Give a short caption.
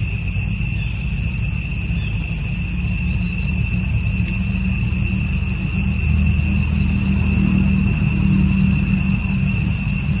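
Steady high-pitched insect drone, unchanging throughout, over a low rumble of background noise.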